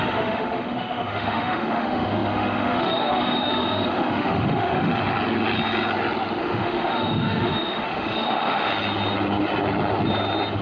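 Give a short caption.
Helicopter's rotor and turbine engine running steadily close by while it flies low and sets down.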